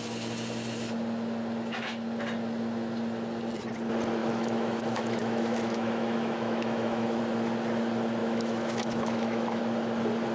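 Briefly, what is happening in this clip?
Stick (arc) welding with a 1/8-inch 7018 electrode at about 105–108 amps.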